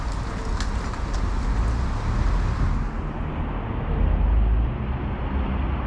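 Street traffic on a wet city street: a steady rumble of passing vehicles.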